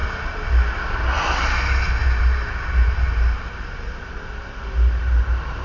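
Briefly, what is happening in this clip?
Interstate traffic passing close by: cars and trucks go past one after another, about seven in all, each a rising and fading tyre-and-air rush.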